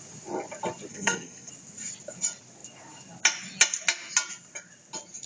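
Metal spoon stirring and scraping curry in a stainless steel pan, with a quick run of sharp clinks against the pan about three and a half to four and a half seconds in.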